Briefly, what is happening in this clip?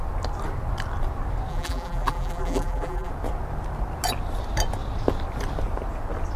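A person eating from a bowl with a spoon: chewing and mouth sounds, with scattered sharp clicks of the spoon against the bowl, over a steady low rumble.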